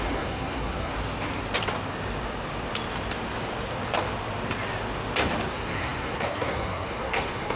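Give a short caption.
A crow's beak pecking and flipping a clamshell food container on cobblestones.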